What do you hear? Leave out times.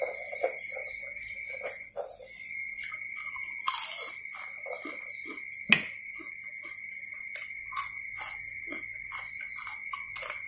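Eating sounds from a bowl of meatball noodle soup: chewing and slurping.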